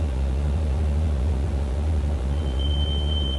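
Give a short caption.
Cabin noise of a Beechcraft A36 Bonanza gliding with its engine throttled back to idle for a simulated engine failure: a steady low drone of the idling engine, propeller and airflow.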